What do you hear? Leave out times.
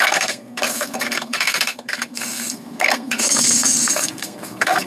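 Dishes being rinsed under a running tap. Water splashes in stretches as it is turned into the stream and out again, with frequent clinks and knocks of dishes and glassware being handled and set down to drain.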